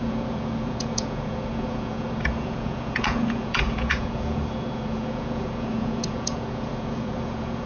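Scattered sharp clicks of a computer keyboard and mouse, the loudest few coming close together between two and a half and three and a half seconds in, over a low steady hum.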